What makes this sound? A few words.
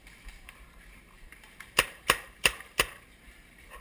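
paintball marker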